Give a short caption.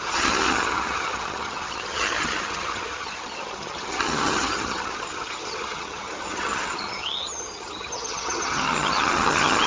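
Background water ambience.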